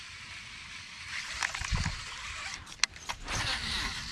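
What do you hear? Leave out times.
A baitcasting rod and reel worked by hand: the reel being wound in.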